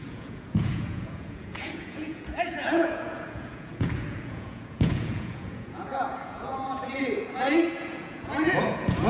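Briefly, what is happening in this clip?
Dull thuds of full-contact karate kicks and punches landing.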